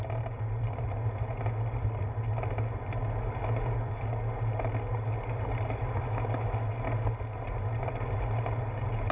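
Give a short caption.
Bicycle rolling along a wet paved path, picked up by a handlebar-mounted GoPro: a steady low rumble of road vibration and wind.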